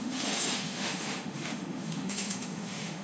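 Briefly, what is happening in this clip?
Handling noises of TV wiring and small plastic connectors on a metal back panel: a handful of short clicks and rustles.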